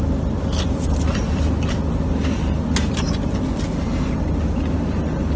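A person chewing a french fry: faint, irregular crunching clicks over a steady low hum.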